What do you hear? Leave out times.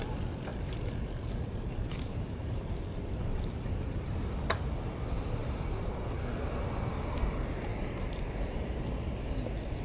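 Outdoor road noise: a steady low rumble of vehicles running past.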